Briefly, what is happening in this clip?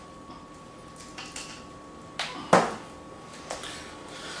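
A few sharp knocks and clicks.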